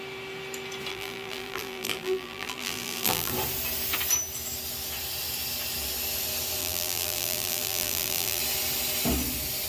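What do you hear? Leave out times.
Tube end closing (spinning) machine running: a steady motor hum with clicks and knocks from the mechanism and bursts of compressed-air hiss from its pneumatics.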